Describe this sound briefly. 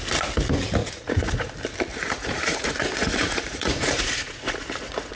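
Plastic wrapping on a trading card box crinkling and tearing as it is unwrapped by hand, an irregular run of crackles and rustles.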